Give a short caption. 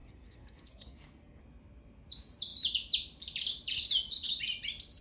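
Hybrid goldfinch × African canary singing: a short phrase of rapid high twittering, a pause.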